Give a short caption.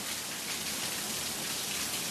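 Torrential rain falling steadily: a dense, even hiss with scattered sharper drop splashes.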